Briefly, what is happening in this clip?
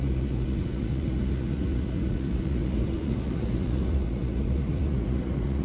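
Airliner's turbofan engines at taxi idle, heard inside the cabin: a steady low rumble with a droning hum.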